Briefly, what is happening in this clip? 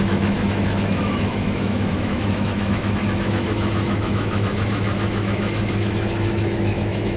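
Steady low mechanical hum with several held low tones, unchanging throughout.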